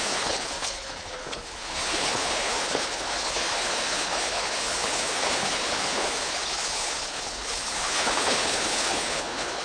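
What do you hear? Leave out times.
Sea surf washing in with wind.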